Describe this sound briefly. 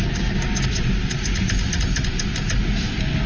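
Steady low rumble of a large exhibition hall's background noise, heard from inside a parked car's cabin.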